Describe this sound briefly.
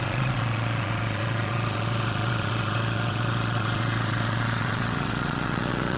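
Small engine-driven water pump running steadily at a constant speed, supplying water through the hoses to a gold sluice's spray bars.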